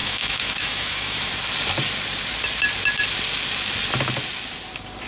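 Paniyaram sizzling in oil in a non-stick paniyaram pan, with a few light clicks as a wooden skewer taps the pan while the cooked dumplings are lifted out. The sizzling drops away near the end.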